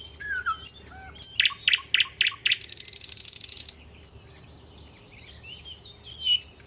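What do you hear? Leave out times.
Nightingale singing a run of loud, varied phrases: whistled slurs, clicks, fast rattling trills of repeated notes and buzzy high runs.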